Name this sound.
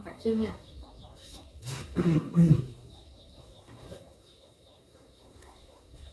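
bird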